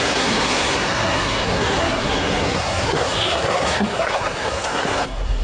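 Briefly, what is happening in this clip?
A low wind-like rumble.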